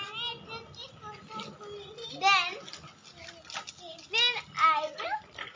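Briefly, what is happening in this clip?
Young children's voices: high-pitched calls, squeals and chatter in short bursts.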